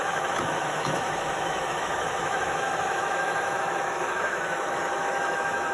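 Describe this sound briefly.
Saut du Tarn J320 drilling and boring machine's spindle and gearbox running at about 2000 rpm.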